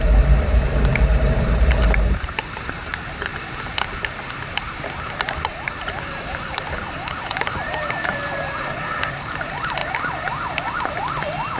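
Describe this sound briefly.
Traffic on a wet road in the rain.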